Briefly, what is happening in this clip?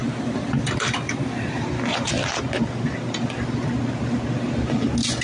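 Steady heavy rain falling.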